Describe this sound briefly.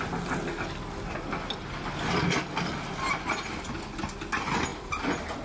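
O&K wheeled hydraulic excavator working: its diesel engine running under load as the bucket digs into a pile of earth, with repeated clanks and scraping from the bucket and soil.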